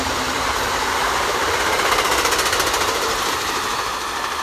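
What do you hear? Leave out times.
Amtrak Pacific Surfliner passenger train passing at speed.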